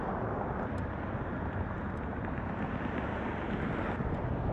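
Wind blowing over the microphone: a steady rush with a rumbling low end.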